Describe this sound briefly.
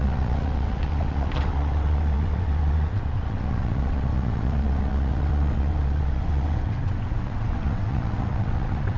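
2022 Honda Grom's small single-cylinder engine running under way, with heavy wind buffeting on the microphone.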